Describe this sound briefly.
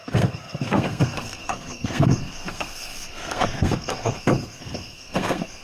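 Crickets chirping steadily in a night chorus.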